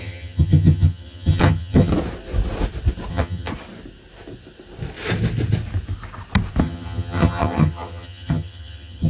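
Paintbrush sweeping dry worm castings across a plastic tub, with irregular knocks and taps as the tubs are handled, and a short hiss of castings poured from one plastic tub into another about five seconds in.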